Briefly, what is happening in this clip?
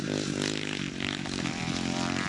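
Several classic motocross bikes racing past, their engines revving up and down in pitch as they accelerate, shift and pass one another.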